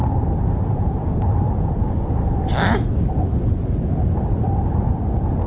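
A steady low rumbling background noise, with one short sharp sound about two and a half seconds in.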